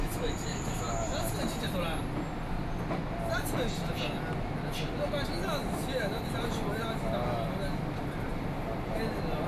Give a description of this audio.
from Peope's Square station to ufu Road Road station, erhu, Binaural recording, Zoom H6+ Soundman OKM II